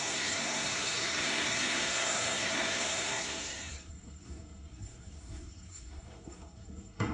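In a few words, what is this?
power tool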